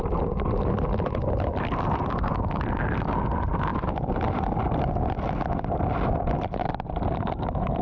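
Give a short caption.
Hurricane wind and driving rain battering a vehicle, heard from inside the cabin: a steady roar with a wavering whistle, and rain pelting the windshield and body.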